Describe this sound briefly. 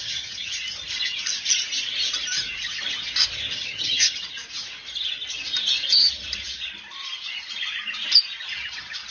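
Budgerigars chattering and warbling without a break, a dense run of quick chirps and squawks. It is the courtship and mating chatter of a budgie pair.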